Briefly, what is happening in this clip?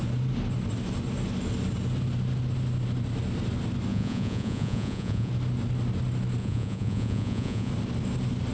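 Twin-turbocharged SML race engine running on an engine dyno at a steady speed, its low rumble holding an even pitch with no sweep in revs.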